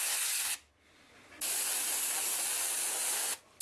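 Dual-action airbrush spraying paint, a hiss that starts and stops abruptly as the trigger is worked: a short burst, a pause about a second in, a burst of about two seconds, then a brief break and a short burst near the end.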